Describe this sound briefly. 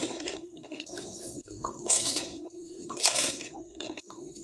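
Pani puri being eaten up close: crisp fried shells crunching as they are bitten, with wet chewing and squishing of the water-filled puris.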